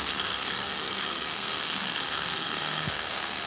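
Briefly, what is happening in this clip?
Tattoo machine running with a steady high whirring buzz as its needle lines a band tattoo on the skin.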